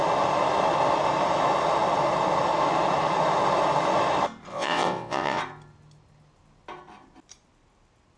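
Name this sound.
gas torch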